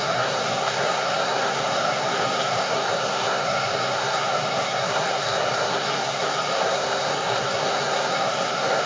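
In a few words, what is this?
motor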